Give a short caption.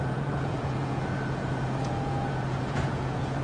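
MBTA Green Line light-rail train slowly approaching along the platform, its steady low hum running under the general noise, with a few faint short high tones.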